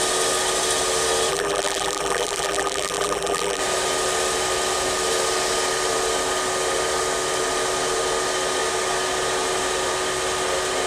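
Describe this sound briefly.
Metal-spinning lathe running with a steady hum of several held tones as its forming rollers press a spinning aluminium blank over the mandrel into a pot shape.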